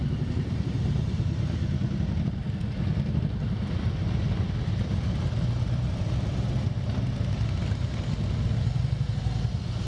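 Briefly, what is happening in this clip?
A line of motorcycles, among them Harley-Davidson V-twin touring bikes, riding slowly past at low engine speed: several engines running together in a steady low sound.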